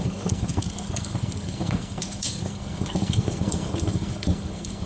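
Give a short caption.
Fire crackling in a fireplace: irregular sharp pops and snaps over a low steady rumble.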